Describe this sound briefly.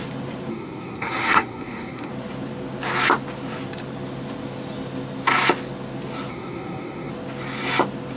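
A chef's knife slicing through raw yellow potatoes, each cut ending in a sharp knock of the blade on the cutting board.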